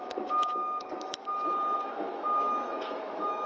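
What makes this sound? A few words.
reversing alarm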